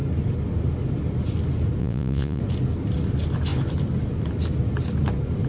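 Pen tracing around an acrylic template on paper: faint, scattered scratches and light ticks over a steady low hum.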